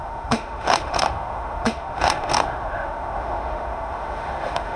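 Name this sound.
airsoft gun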